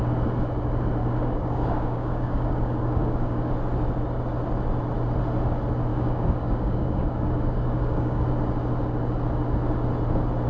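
Touring motorcycle cruising at steady highway speed: a constant low engine drone under wind and road noise, with no change in pitch or level.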